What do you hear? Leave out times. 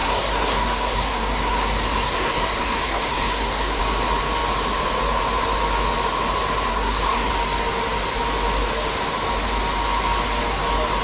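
Steady whirring machine noise with a constant hum and a low rumble underneath, typical of knitting machinery and fans running.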